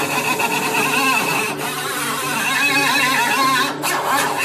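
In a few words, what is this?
air tool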